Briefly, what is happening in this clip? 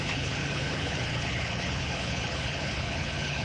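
Steady engine drone and road noise of a moving vehicle heard from inside its cab, with a low rumble underneath.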